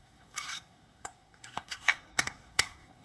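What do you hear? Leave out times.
Scattered metal clicks and clinks of a hand driver and screws as a chainsaw cylinder is tightened down onto its crankcase.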